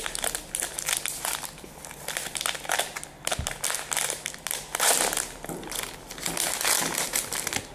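Plastic film wrapper of a Loacker Gelato Biscotto ice-cream pack crinkling and crackling as it is pulled open by hand, in irregular bursts.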